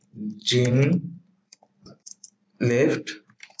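Computer keyboard typing: faint, scattered key clicks between two short spoken phrases, which are the loudest sound.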